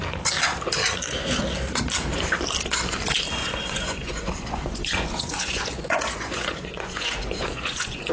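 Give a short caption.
Close-miked eating sounds of a person chewing mouthfuls of noodles: wet smacks and clicks, one after another.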